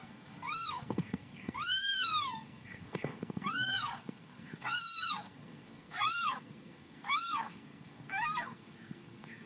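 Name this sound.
kitten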